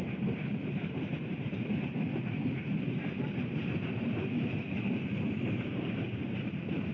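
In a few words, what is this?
train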